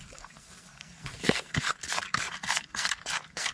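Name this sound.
footsteps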